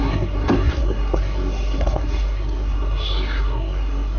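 A cat in a plastic pet carrier meows once, a short falling call about three seconds in. Before it come two sharp clicks as the carrier is handled, the second the loudest sound here.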